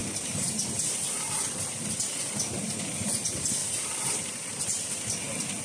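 Automatic facial tissue bundling machine and its conveyor running: a steady hiss with faint, rapid ticking.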